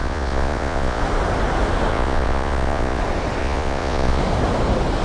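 Small surf breaking and washing up onto a sandy beach in a steady wash, with wind rumbling on the microphone.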